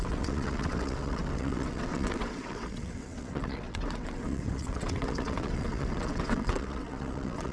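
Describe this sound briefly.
Specialized S-Works Enduro mountain bike descending a dirt trail: tyres rolling over dirt and rocks, the bike rattling and clattering over bumps, with wind on the camera microphone throughout.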